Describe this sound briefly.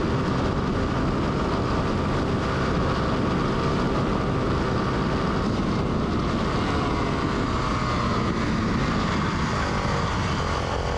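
Honda XR250 Tornado supermoto's single-cylinder four-stroke engine running hard at high revs, heard from onboard.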